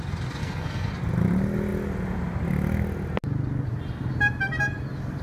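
Bus diesel engines running: one engine's pitch rises and falls as it pulls away, then a steady engine idle, with a horn tooting in a quick run of short beeps about four and a half seconds in.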